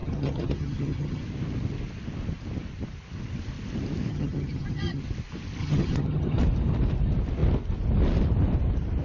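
Wind buffeting the microphone: a loud, low rumble that swells and eases in gusts.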